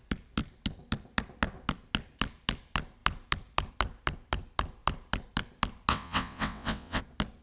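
Small mallet tapping the plastic sealing cap strip onto a sealed motorcycle/scooter battery, seating its plugs into the acid fill holes after filling. Steady, rapid light knocks, about three and a half a second, evenly spaced throughout.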